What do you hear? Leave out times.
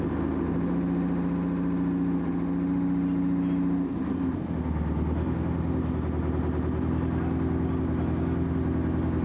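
Grant tank's Detroit Diesel engine running loudly and steadily.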